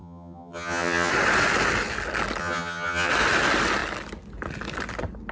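Bag of frozen berries crinkling as it is handled and tipped out over a bowl, in two swells, then falling quiet with a few small ticks near the end.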